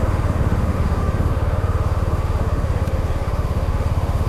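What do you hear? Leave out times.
Yezdi Scrambler motorcycle being ridden, its engine running steadily under the riding noise.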